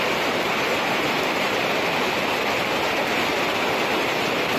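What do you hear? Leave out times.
Steady rushing outdoor noise, even and unbroken.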